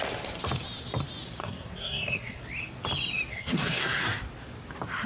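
Small birds chirping in short notes and quick rising whistles, over footsteps and scattered light taps, with a brief louder rustle about three and a half seconds in.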